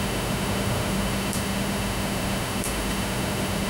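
Two short, sharp clicks, about a second and a half and three seconds in, from fingers handling a small rubber loom band while tying a knot in it, over faint steady hiss and a low hum.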